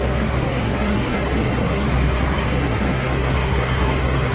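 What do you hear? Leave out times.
Scania vacuum truck's diesel engine running steadily.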